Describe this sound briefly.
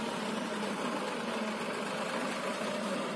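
Diesel engines of farm tractors and a backhoe loader running steadily.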